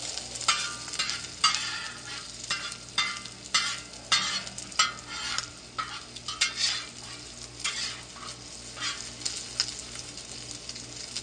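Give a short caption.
Bacon sizzling in its rendered grease on a discada, a steel plow-disc wok over a charcoal fire, while a metal wok spatula scrapes and pushes it across the pan in quick strokes. The scraping comes in clusters.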